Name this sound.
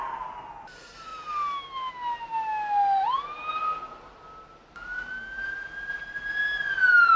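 siren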